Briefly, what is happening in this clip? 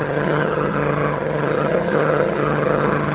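KTM 200 Duke's single-cylinder four-stroke engine running while the motorcycle is ridden. Its pitch rises and falls as the throttle opens and closes.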